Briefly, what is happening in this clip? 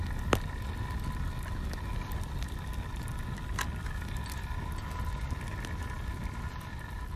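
Wood fire crackling and popping in a folding metal camp stove over a steady low rumble.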